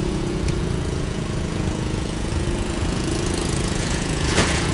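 Steady low background hum and hiss, with a few short clicks about four and a half seconds in.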